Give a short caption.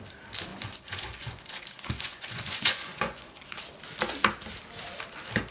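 Kitchen knife cutting through a strip of white almond nougat on parchment paper over a plastic cutting board: the paper crinkles and rustles, with irregular clicks and taps as the blade goes through and meets the board.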